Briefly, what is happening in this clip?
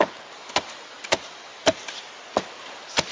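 Chopping strokes of a tool on wood.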